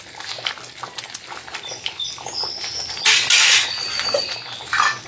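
Metal spoon and utensils clicking and scraping against a metal cooking pot as grated coconut goes in, with one louder scrape about three seconds in. A few faint high chirps sound in the background.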